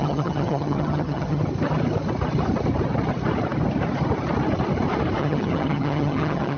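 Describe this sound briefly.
Wind buffeting the microphone on a moving motorbike, over the steady running of a motorbike engine.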